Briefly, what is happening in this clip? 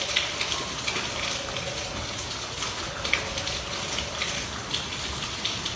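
Rain falling: a steady hiss with many sharp drop ticks scattered through it.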